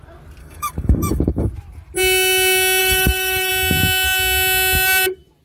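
Suzuki car's horn sounding one steady, unbroken blast of about three seconds, starting a little over one and a half seconds in and cutting off sharply. Before it come a couple of short high squeaks and some soft thumps.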